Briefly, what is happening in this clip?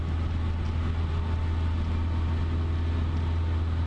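Cessna 150D's four-cylinder Continental O-200 engine and propeller running at takeoff power, heard from inside the cabin as a loud, steady drone through the takeoff roll and climb-out.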